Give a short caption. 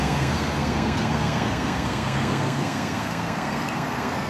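Street traffic ambience: a steady hum of road noise.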